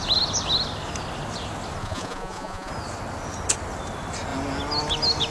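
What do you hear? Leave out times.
A wild bird chirping.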